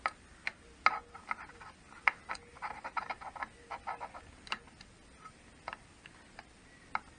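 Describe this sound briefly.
A small hand ratchet clicks in irregular runs of sharp ticks, with light metal-on-metal taps, as nuts are undone from the studs on a Triumph gearbox case.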